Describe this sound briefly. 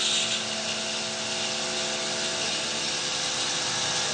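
Homemade CNC milling machine cutting a metal plate with a small end mill under flood coolant.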